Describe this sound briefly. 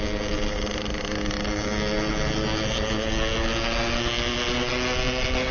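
Yamaha RX-King two-stroke single-cylinder motorcycle engine under way, its carburettor not yet re-tuned.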